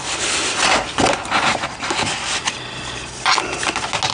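Craft materials being handled on a table: paper and heat-textured fabric rustling and sliding, with a few sharp clicks near the end.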